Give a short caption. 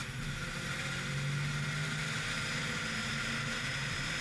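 Subaru WRX and Ford Mustang 5.0 V8 racing side by side at full throttle, with engine sound building and climbing in pitch through the gears over steady wind and tyre noise.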